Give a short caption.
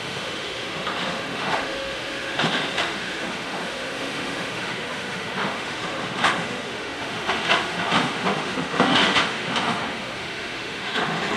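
Kobelco SK200 hydraulic excavator's diesel engine and hydraulics running steadily under load. Over it come repeated sharp, irregular knocks and clatters as the bucket scrapes and strikes a rock cliff face and loosened rock falls away.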